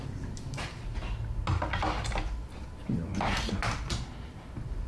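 Metal printing type being handled: small irregular clicks and taps of lead type sorts knocking against one another and the wooden case. The clicks come in a few loose clusters, with a low steady hum under them.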